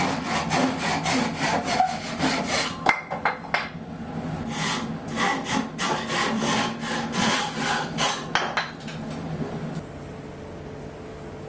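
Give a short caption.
Hand saw cutting through a hardwood chopping board, with steady back-and-forth strokes.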